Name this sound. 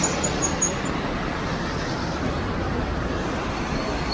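traffic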